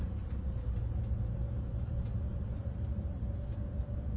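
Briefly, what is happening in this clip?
Steady low drone of engine and road noise inside a bus cruising on a highway.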